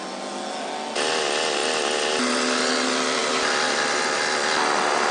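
An air compressor running steadily. About half a second in, the loud, even hiss of a compressed-air paint spray gun starts suddenly as it sprays paint, and keeps on steadily.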